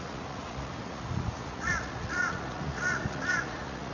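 A bird calls four times in two quick pairs during the second half, each call a short arched note, like a crow cawing. There are low thumps a little over a second in.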